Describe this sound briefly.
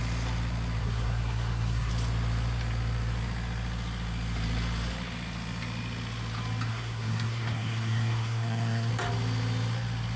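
Diesel engine of a Sany SY50U mini excavator running steadily as the machine works, with a handful of sharp knocks scattered through.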